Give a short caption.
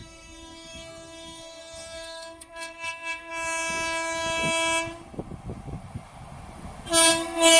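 Air horn of an approaching Indian Railways electric locomotive on a fast passenger train, growing louder as it nears.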